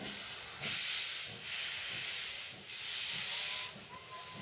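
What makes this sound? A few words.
steam locomotive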